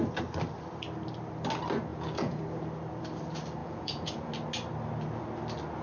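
Scattered metallic clicks and clinks of a small swivel-head hand ratchet turning out the Phillips screws of a car door armrest, some close together and some spaced out, over a steady low hum.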